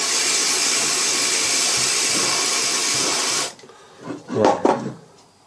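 Aerosol contact cleaner sprayed through a straw nozzle onto a washing machine motor's armature and commutator: one steady hiss for about three and a half seconds that cuts off suddenly.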